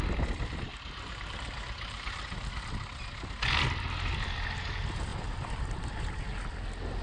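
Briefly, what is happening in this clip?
Belarus MTS-50 tractor's four-cylinder diesel engine running steadily while clearing snow, with wind blowing over the microphone.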